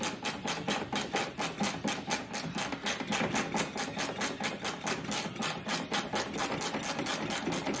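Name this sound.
scrubbing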